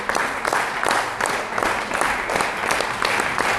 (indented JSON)
{
  "title": "bonn, frongasse, theaterimballsaal, bühnenmusik killer loop - bonn, frongasse, theaterimballsaal, schlussapplaus",
  "description": "soundmap nrw - social ambiences - sound in public spaces - in & outdoor nearfield recordings",
  "latitude": "50.73",
  "longitude": "7.07",
  "altitude": "68",
  "timezone": "GMT+1"
}